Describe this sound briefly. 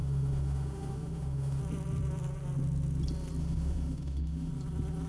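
Dark ambient horror soundscape: a steady, low buzzing drone with faint scattered clicks over it.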